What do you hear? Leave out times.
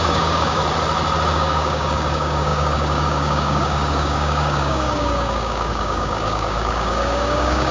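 Off-road vehicle's engine running steadily along a dirt trail.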